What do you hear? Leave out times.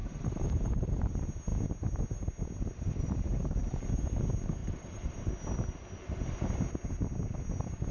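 Wind buffeting the microphone of a camera riding low on a moving Gotway electric unicycle, a dense rumble with road noise from the tyre on asphalt. A thin steady high whine sits above it.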